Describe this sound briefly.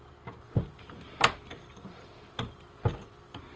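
Sharp metal clicks and clinks, about eight of them spaced irregularly, as a screwdriver pries the old trigger wires off the steel frame of a Belisle 280 conibear trap.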